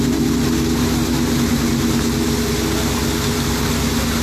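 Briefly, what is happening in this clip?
A large gong left ringing after a strike, a low layered hum that slowly fades, over the steady rush of a waterfall.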